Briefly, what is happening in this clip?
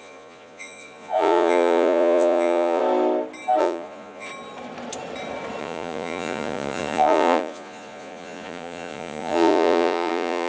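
Diesel locomotive air horn sounding a series of blasts, long and short, as at a road crossing.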